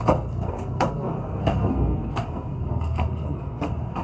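Demolition of a wooden and sheet-metal stall with hand tools: about ten irregular knocks and bangs of hammer and bar blows on wood and metal, over a low steady rumble.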